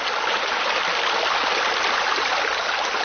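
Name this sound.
water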